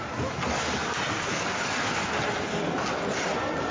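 Ice hockey play: skates carving and scraping on the ice in a steady hiss, with several brief louder scrapes.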